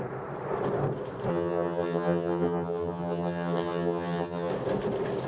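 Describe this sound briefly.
Thunderstorm with steady rain, broken by two long rolls of thunder.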